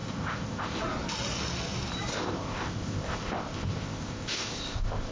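Mutton chops and chicken tikka sizzling on skewers over a wood fire, a steady hiss with scattered crackles and pops. A brief low rumble comes near the end.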